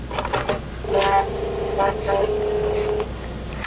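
Apple IIGS 3.5-inch floppy disk drive taking in a disk with a few quick clicks, then spinning up and reading it. It gives a steady pitched hum that shifts a little in pitch partway through and stops after about two seconds, followed by one more click near the end.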